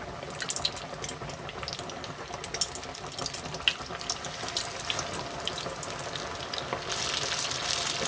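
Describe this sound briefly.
Breaded chicken deep-frying in a pot of hot oil.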